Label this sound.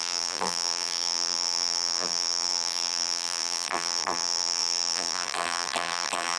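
hammer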